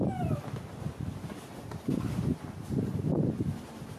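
A baby macaque gives a short, falling squeal right at the start, over rustling and crumpling of a non-woven fabric shopping bag that it is scrambling into. The rustling comes in uneven bursts.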